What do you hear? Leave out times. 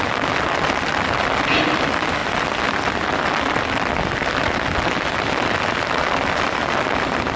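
Heavy, pouring rain falling and pattering on surfaces: a steady hiss with many small sharp drop ticks scattered through it.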